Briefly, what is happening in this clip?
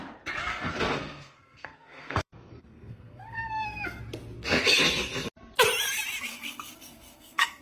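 Domestic cats making calls amid scuffling and knocks.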